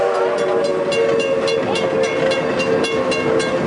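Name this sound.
steam whistle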